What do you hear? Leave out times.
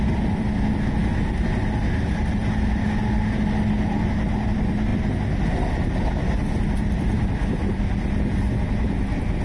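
JR West 221 series electric train running at speed, heard from inside the car.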